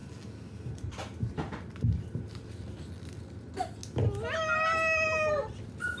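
Two long, high-pitched, meow-like calls, each held for over a second, the second falling in pitch at its end. Before them, a few faint ticks and one sharp tap while paper is folded.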